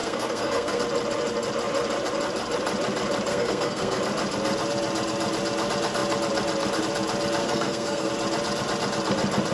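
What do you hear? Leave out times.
Singer 401A sewing machine running at a steady speed, stitching a cam pattern at a very short stitch length.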